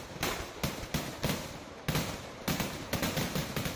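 Fireworks display going off in a rapid, irregular barrage of loud bangs, several a second, with a short gap about two seconds in before the blasts resume.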